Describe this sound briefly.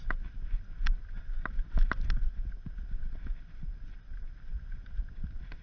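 Mountain bike riding fast over slickrock and dirt trail, with heavy wind rumble on the camera's microphone and the bike rattling and clicking over the bumps.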